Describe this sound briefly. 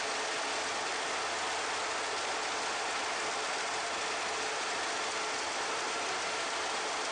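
Kubota ARN460 rice combine harvesting, its diesel engine and threshing machinery running steadily under load as a loud continuous drone with a faint steady whine.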